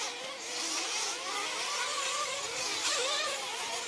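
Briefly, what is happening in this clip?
Small nitro engines of 1/8-scale RC truggies buzzing around the track, their pitch rising and falling as they rev and let off.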